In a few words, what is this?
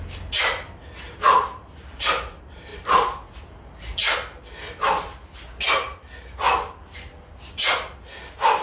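breathing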